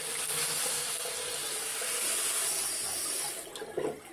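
Water running steadily from a bathroom sink's single-lever mixer tap into the ceramic basin, opened to check for air left in the pipes of a newly installed water heater. The flow cuts off near the end, followed by a short knock.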